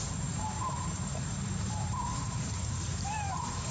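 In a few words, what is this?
animal calls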